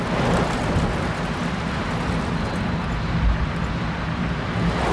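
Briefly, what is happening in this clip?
Floodwater gushing down a stairway, a steady rushing noise.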